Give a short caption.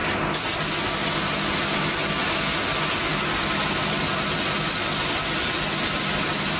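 Compressed-air paint spray gun hissing as white automotive paint is sprayed onto a car body.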